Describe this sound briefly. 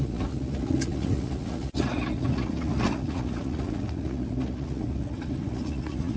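A car driving over an unpaved dirt track, heard from inside the cabin: a steady low rumble of engine and tyres, with a few light knocks from bumps in the track.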